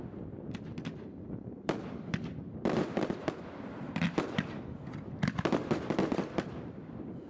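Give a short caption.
Aerial firework shells bursting with sharp bangs at irregular intervals, over a continuous noise between them.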